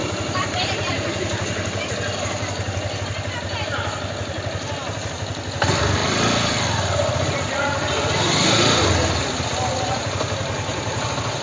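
Motorcycle engine running at low speed, with indistinct voices in the background.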